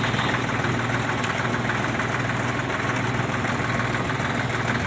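A vehicle engine running steadily, a low even hum.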